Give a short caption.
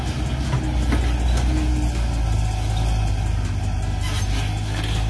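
Steady low engine rumble from a radio-controlled Volvo excavator's sound unit, with a few faint clicks as the arm works.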